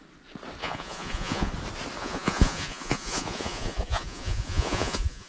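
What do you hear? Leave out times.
Footsteps and handling noises on thin, wet ice at a fishing hole: irregular stretches of shuffling and scraping with scattered clicks, broken by quieter pauses.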